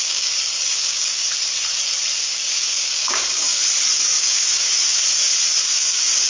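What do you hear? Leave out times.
Chopped vegetables and tomato sizzling steadily in hot oil in an open pressure cooker while a spoon stirs them.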